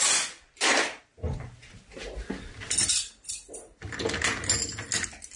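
Metal cutlery rattling in a kitchen cutlery drawer as utensils are taken out, in several short clatters.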